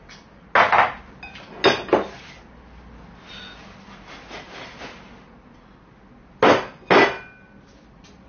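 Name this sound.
dishes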